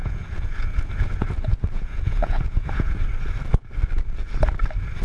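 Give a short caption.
Wind buffeting the action camera's microphone as a Canyon Torque FRX downhill mountain bike runs fast down a rough dirt trail, with constant rattles and knocks from the bike and its tyres over roots and stones.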